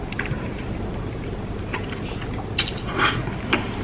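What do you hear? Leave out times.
A person eating spaghetti bolognese: quiet chewing with a few faint clicks.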